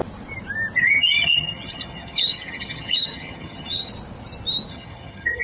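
Small songbirds chirping and singing: a run of short whistled notes rising and falling, over a fainter high twittering.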